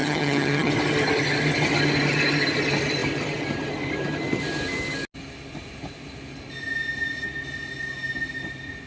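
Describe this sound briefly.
Manx Electric Railway tram rolling past close over a level crossing, its wheels and running gear on the rails under a steady hum, with a beeping warning signal.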